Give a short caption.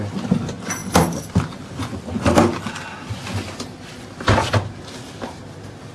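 Sharp metallic knocks and clunks from safe-deposit locker compartments being opened and handled.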